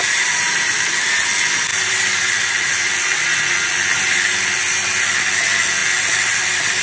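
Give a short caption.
Handheld electric angle grinder with a cut-off disc cutting a steel bar, running steadily under load.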